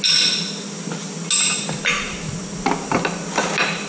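Steel workpiece and tooling being handled at a milling-machine vise: a run of separate metallic clinks and knocks, a couple of them ringing, over a steady low hum.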